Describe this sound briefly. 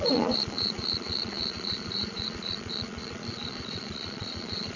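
Night insects chirping in a steady, rapid pulsing trill, over the low, even throb of a small engine idling.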